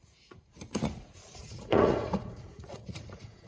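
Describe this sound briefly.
Hand work on a rubber hose and spring hose clamp, with pliers, on an engine part: quiet rubbing and fiddling broken by a few sharp metallic clicks.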